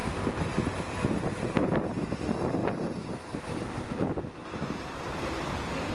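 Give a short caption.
Dense city road traffic: a steady mass of engine and tyre noise.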